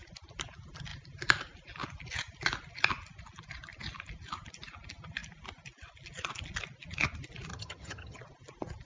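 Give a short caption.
An Italian greyhound crunching and chewing a raw carrot stick: spells of crisp crunches with short pauses between.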